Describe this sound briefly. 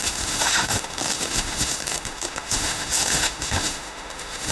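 Sticky plastic wrap being peeled and pulled off a paperback manga volume by hand.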